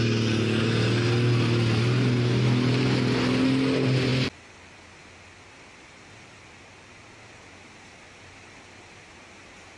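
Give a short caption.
Heavy truck engine running with a steady, slightly wavering drone as it drives through deep floodwater.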